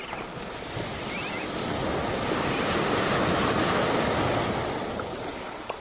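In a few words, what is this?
ocean waves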